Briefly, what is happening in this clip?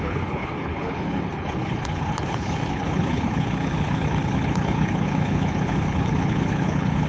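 On-board sound of a 2003 MCI D4500 coach bus, its Detroit Diesel Series 60 diesel engine running steadily.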